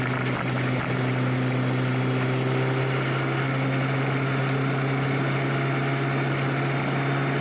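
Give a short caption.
A vehicle engine running steadily while under way: a constant low drone, its pitch drifting only slightly, under a dense, even rush of wind and road noise.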